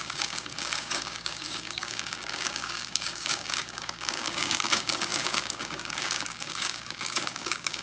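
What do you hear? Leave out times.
Plastic frozen-food bags crinkling and rustling as they are handled.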